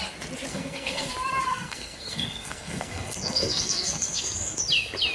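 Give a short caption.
A goat bleating.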